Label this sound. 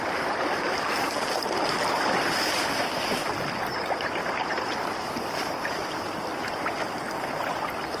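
canoe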